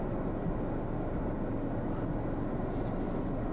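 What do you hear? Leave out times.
Storm wind blowing across the microphone, a steady low rushing noise.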